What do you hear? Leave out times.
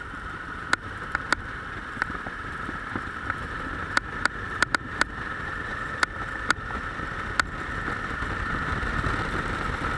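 Motorcycle running on the road, heard from on board: a steady mix of engine and rushing wind.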